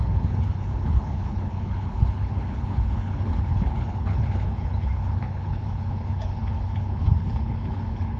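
Diesel engine of a slow-moving maintenance-of-way tie train running steadily with a low, even hum and rumble.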